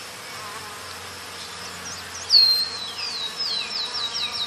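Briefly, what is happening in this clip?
Forest ambience: a steady high-pitched insect drone.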